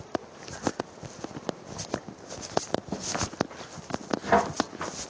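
Footsteps clicking on a hard paved walkway, several steps a second, with a brief louder rustle about four seconds in.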